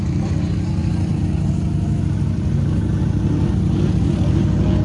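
Off-road vehicle engines, a Can-Am Renegade ATV and a side-by-side UTV, running steadily at low trail speed in the mud; the sound grows louder toward the end as the side-by-side comes closer.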